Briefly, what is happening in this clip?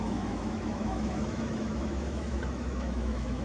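Steady low rumble of distant city traffic, with a faint engine hum held under it.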